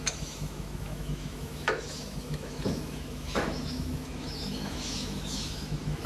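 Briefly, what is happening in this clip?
Scattered clicks and knocks, about five in all, of metal parts being handled as an aluminium disc is set into a metal lathe's chuck against the tailstock centre, over a low steady hum.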